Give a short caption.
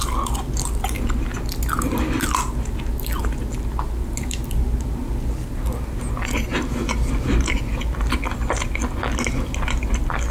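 Close-miked biting and chewing of a chocolate-coated mini sponge cake. The thin dark chocolate shell cracks with sharp clicks, scattered throughout among soft, moist chewing and mouth sounds.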